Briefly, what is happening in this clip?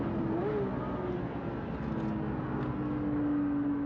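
Modified Porsche 997 GT3 RS Mk2's naturally aspirated 3.8-litre flat-six, heard from inside the cabin under hard acceleration on track. Its note climbs in pitch through the gears.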